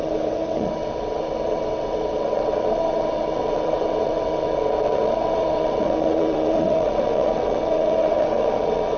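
A steady mechanical hum with several held tones and no beat or clicks, swelling slightly in the middle.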